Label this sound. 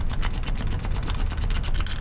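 ratchet wrench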